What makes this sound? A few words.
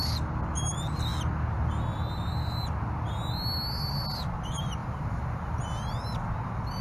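bald eaglet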